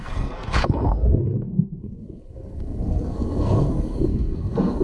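Sea water splashing as a swimmer dives in with a handheld action camera, twice in the first second, then turning to a muffled underwater rumble and gurgling as the camera goes below the surface.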